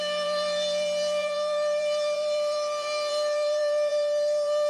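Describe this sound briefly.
Federal Thunderbolt 1000 rotating horn siren sounding its steady Alert signal: one held tone that does not rise or fall in pitch. The tone swells and fades in loudness as the horn turns toward and away.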